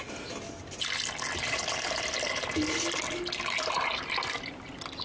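Hot rhubarb water pouring from a stainless steel bowl into a pot of honey: a steady splashing pour that starts about a second in and stops shortly before the end.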